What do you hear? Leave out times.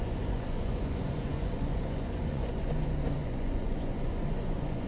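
SUV engine and road noise heard from inside the cabin as the car drives slowly: a steady low hum whose pitch shifts a little.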